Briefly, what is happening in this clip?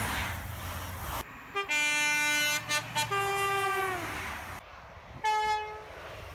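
A string of two-tone train horn blasts from several different trains, cut together.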